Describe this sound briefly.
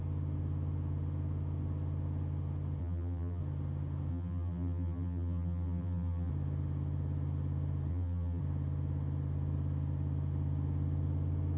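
A Backdraft RT3 roadster's 427R V8 running under way, with a steady, deep engine note.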